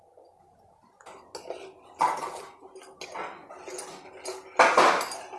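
A steel spoon stirring sugar and water in a small pan, scraping and clinking against the bottom in irregular strokes. The stirring starts about half a second in, and two louder scrapes stand out.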